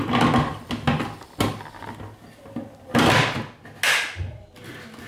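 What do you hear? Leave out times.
Plastic parts of a hand blender's food-processor attachment being handled and fitted together: irregular knocks, clicks and scraping as the insert goes into the bowl and the lid is pressed on.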